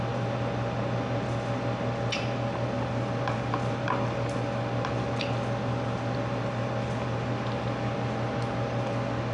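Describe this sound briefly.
Window-type air conditioner running with a steady hum.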